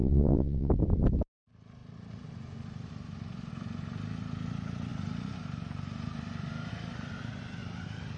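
Wind buffets the microphone for about two seconds, then the sound cuts off suddenly. After the cut comes a steady low engine rumble from a group of motorcycles.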